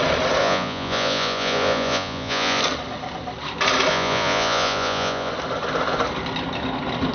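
Drill press running with a 2-inch Forstner bit boring holes through plywood, under a steady motor hum. The cutting noise swells and drops several times as the bit is fed into the wood and lifted out.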